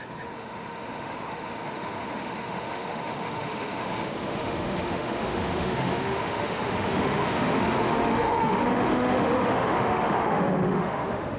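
Uerdinger railbus's diesel engine running as the railcar approaches, growing steadily louder as it comes closer. Shortly before the end the sound drops and turns into the steady running noise of a railbus heard from inside its cab.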